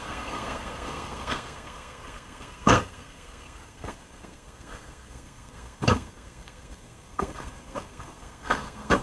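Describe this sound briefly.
Dump truck passing slowly on a rough, muddy stone road.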